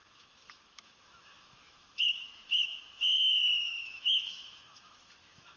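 Referee's whistle blown in four blasts: two short, then one long of about a second, then one more short.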